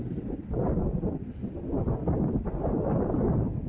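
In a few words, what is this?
wind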